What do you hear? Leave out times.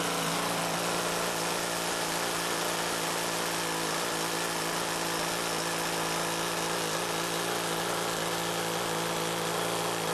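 Two Magnum .30 XL four-stroke glow engines on a model airplane running steadily together during break-in, a loud, even engine note.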